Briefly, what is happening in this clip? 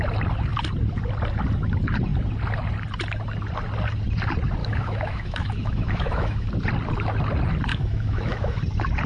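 Kayak paddle strokes dipping into calm water in a steady rhythm, each with a short splash and trickle of drips, over a low steady hum.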